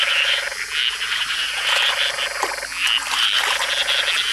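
A dense chorus of Madagascar golden frogs calling at a rain pool: many overlapping high, rattling calls that swell and fade every second or so. It is a breeding chorus that follows the first rain of the season.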